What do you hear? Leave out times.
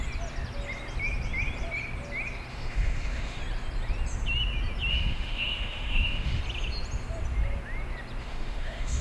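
Ravens calling in repeated series of quick, rattling notes, over a steady low background rumble.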